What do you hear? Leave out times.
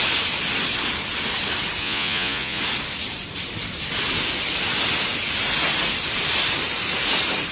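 Gravity-feed paint spray gun hissing as it sprays a full coat of UV primer-filler onto a car panel.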